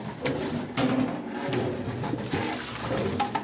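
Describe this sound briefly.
Liquid rushing and sloshing in a large cooking pot, with scattered metal knocks and clatter.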